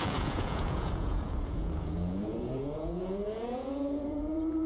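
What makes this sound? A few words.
siren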